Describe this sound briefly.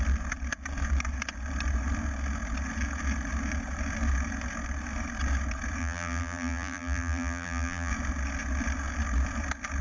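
Off-road motorcycle riding a bumpy dirt trail: the engine runs steadily under heavy wind noise on the mounted camera, with short knocks from the bumps.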